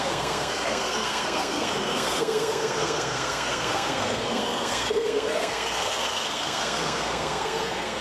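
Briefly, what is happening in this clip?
Electric brushless RC stadium trucks racing on an indoor dirt track.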